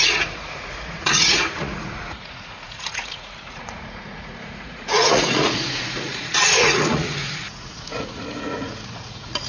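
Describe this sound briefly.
Metal utensil stirring and scraping fusilli pasta in a large kadai: four loud scraping strokes, the last two longer.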